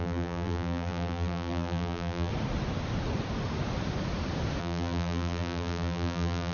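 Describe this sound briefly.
Steady rush of falling water, a waterfall cascading down a mountain canyon.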